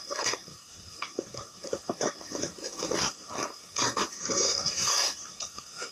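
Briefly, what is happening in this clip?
Clear plastic zippered bag being unzipped and handled as a cardboard toy box is slid out of it.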